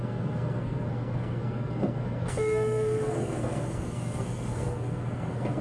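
Running noise of a JR Kyushu 813 series electric train heard from just behind the driver's cab: a steady low hum with wheel-on-rail noise and a couple of sharp clicks. About two and a half seconds in, a short held tone sounds for about a second.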